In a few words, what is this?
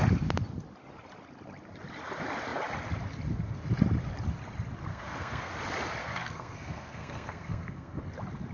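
wind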